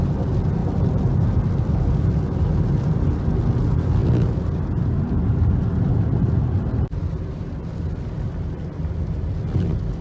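Steady low rumble of a car driving in the rain, heard inside the cabin: road and engine noise. About seven seconds in it cuts off sharply and resumes slightly quieter.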